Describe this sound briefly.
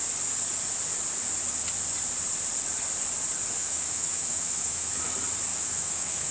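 Steady high-pitched background hiss, with a couple of faint ticks and nothing else of note.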